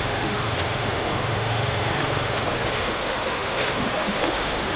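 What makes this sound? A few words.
ambience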